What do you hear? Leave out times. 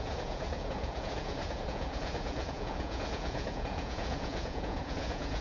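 Passenger train running past, with a steady noise of its wheels on the rails.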